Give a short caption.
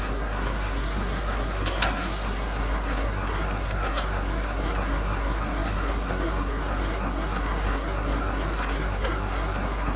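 Heavy mobile crane's diesel engine running steadily under load while it lowers a 34-ton steel bridge deck, with scattered sharp metallic clicks and knocks.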